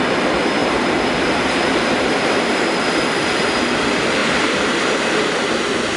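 PKP Intercity passenger coaches rolling past along the platform: a steady rumble of wheels on rails.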